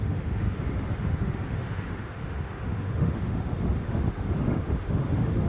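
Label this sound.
wind noise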